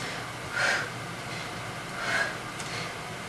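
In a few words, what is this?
breathing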